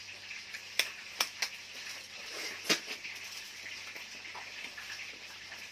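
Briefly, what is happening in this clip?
Cooked lobster shell being cracked and pulled apart by hand, giving a few sharp cracks and clicks.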